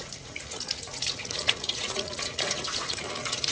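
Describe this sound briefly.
Water running from an outdoor standpipe tap and splashing into a metal basin below, a steady splashing with many small drips and spatters.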